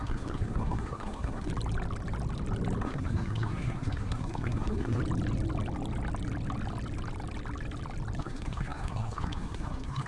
Percy Warner Park, Nashville, Tennessee, USA - Stream Percy Warner Park
Recording from stream at Beach Grove Picnic Area in Percy Warner Park
Tennessee, United States